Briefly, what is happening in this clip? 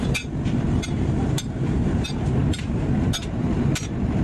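Metalworking din: a steady background rumble with repeated hammer strikes and clinks on steel during truck U-bolt making.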